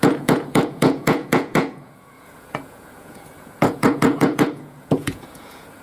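A wooden block knocking on a wooden plug in the top of an upright tube, driving it down: a run of about seven quick knocks, a pause, then another run of five or six, with two lighter knocks after.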